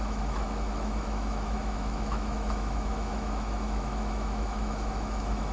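Steady low hum and hiss of background noise with a constant tone in it, and a few faint clicks.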